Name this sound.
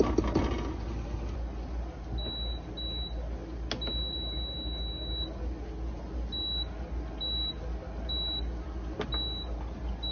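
air fryer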